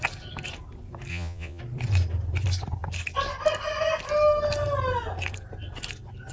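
A rooster crowing once, about three and a half seconds in, a single call of roughly two seconds that falls in pitch at the end. Short crisp clicks and crunches run around it.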